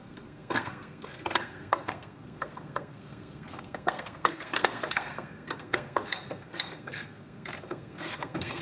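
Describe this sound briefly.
Socket ratchet wrench clicking in runs as half-inch bolts are backed out of a snowblower's tracked drive frame.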